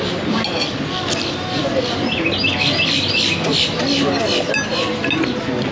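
Fork and plate clinking, with two sharp clinks, one about half a second in and one near the end, over background chatter and chirping birds.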